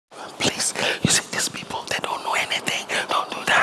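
A man whispering into another man's ear: quiet, breathy speech without voice.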